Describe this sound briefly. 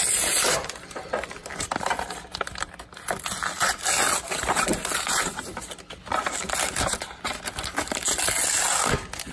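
Pokémon card blister pack being torn open by hand: irregular bursts of tearing, with crinkling and rustling of its plastic packaging.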